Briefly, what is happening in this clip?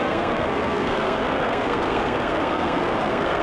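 Cabin noise of an 81-717.5M metro car running through the tunnel: a loud, steady rumble and roar of wheels on rails and running gear.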